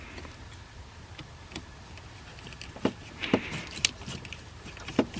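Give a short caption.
Irregular metallic clicks and clinks of pliers squeezing and working spring-type coolant hose clamps off the hoses of an Audi 2.0T engine.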